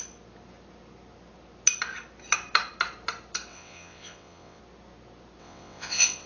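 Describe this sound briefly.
Metal spoon clinking and tapping against a small ceramic ramekin and glass canning jars as it is spooned out: three clusters of light, sharp clinks with quiet pauses between.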